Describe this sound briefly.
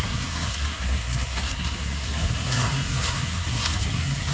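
Vintage Volkswagen Beetle's air-cooled flat-four engine running as the car creeps along at walking pace, its pitch rising and falling with the throttle a few times.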